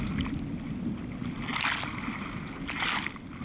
microphones on the ground of lakeshore: small omni and geophone with spike...